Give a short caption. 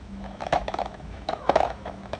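Scattered light clicks, taps and rustling from things being handled close to the microphone.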